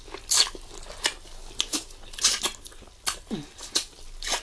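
Close-up eating sounds: biting into corn on the cob and chewing, with irregular wet smacks and mouth clicks.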